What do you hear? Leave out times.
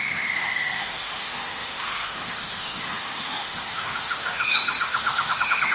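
Outdoor nature ambience: a steady, high-pitched chirring of insects.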